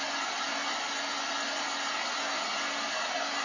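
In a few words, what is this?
hair dryer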